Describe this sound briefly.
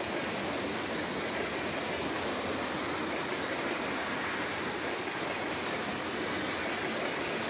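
Freight cars of a long mixed freight train, covered hoppers and tank cars, rolling past close by: a steady rumble and roar of steel wheels on the rails, with wheel clatter and some high-pitched wheel squeal.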